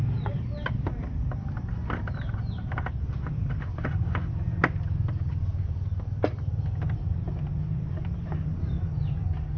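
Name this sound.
rooster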